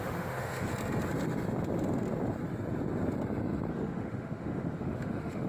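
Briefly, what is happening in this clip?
Rover Pro Cut 560 walk-behind lawn mower engine running steadily while cutting grass.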